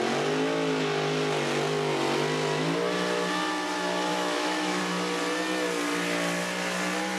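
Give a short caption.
Supercharged engine of a two-wheel-drive pulling truck at full throttle, hauling the sled down the track.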